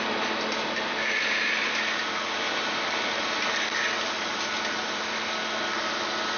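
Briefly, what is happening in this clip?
Steady hum of running bench test equipment.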